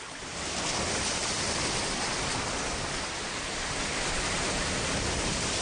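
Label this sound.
sea waves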